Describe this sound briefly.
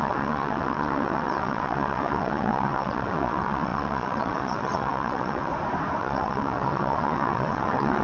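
Outdoor ambience.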